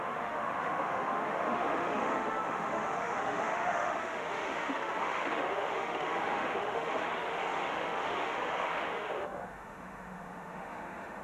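Electric locomotive-hauled passenger train running through the station at high speed, a loud steady rush of wheels on rail and passing coaches. The noise cuts off abruptly about two-thirds of the way in, leaving a quieter steady background.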